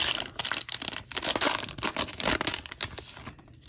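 Foil trading-card pack wrapper being torn open and crinkled by hand: a run of sharp crackles and rips for about three seconds, then dying away.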